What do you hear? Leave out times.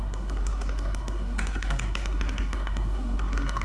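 Qwertykeys QK60 mechanical keyboard, with an acrylic top case, aluminium plate and lubed and filmed TTC Heart switches, being typed on fast in several bursts of rapid keystrokes with short pauses between.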